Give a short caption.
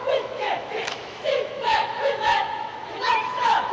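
A cheerleading squad shouting a chant together, broken by sharp hits in time with it, over arena crowd noise.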